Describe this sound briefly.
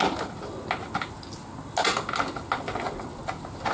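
A plastic rear wheel hugger and its bolts being handled and fitted to a motorcycle's final drive housing: scattered light clicks and rattles, coming in several short bursts.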